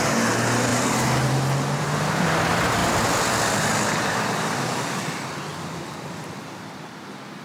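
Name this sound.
car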